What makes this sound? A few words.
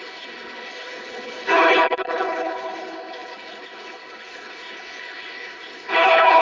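train horn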